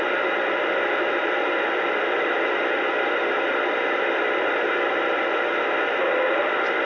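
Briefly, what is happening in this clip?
CB radio receiving an open AM channel (27.285 MHz, channel 28): a steady, loud hiss of static with a few faint steady whistle tones running through it.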